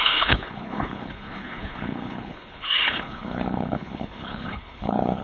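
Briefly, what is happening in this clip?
Calico kitten purring softly in on-and-off stretches.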